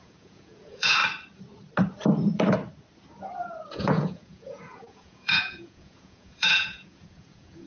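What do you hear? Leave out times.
A metal spoon knocking against a plate as salad is scooped: several separate sharp knocks.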